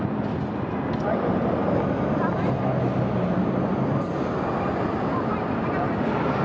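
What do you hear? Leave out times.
Busy downtown street ambience: steady traffic noise with the voices of passers-by mixed in.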